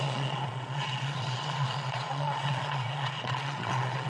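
Ice hockey play around the net: skate blades scraping the ice, with sharp clacks of sticks and puck about two seconds in and again, loudest, about three and a half seconds in, over a steady low arena hum and faint shouts of players.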